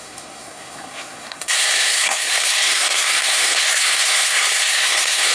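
Pieces of wild pork frying in a pan over an open fire: a steady sizzle full of small crackling pops. It starts abruptly a little under one and a half seconds in, after a quiet start.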